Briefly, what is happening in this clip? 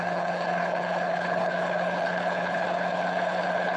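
Bedini-type pulse motor's rotor spinning up: a steady electric whine and hum whose lower tones rise in pitch, getting louder as it gains speed.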